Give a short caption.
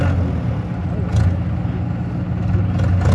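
Tractor diesel engine running as it pulls a mounted plough across the grass, its note swelling and easing several times, with a few short knocks.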